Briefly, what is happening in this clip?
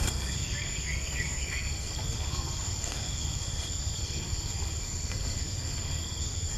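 Steady high insect trilling, like crickets, with faint bird chirps over it.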